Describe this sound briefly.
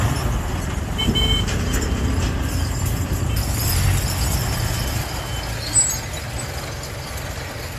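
Dump truck's diesel engine revving under load to drive the hydraulic hoist as the loaded bed tips up to dump soil.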